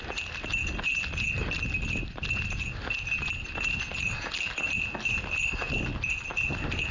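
A runner's footsteps on cobblestones at a steady running pace, heard over a low rumble of wind on a body-worn microphone, with a steady high ringing tone throughout.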